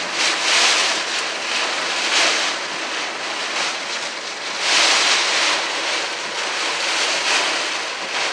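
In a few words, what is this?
wind and rain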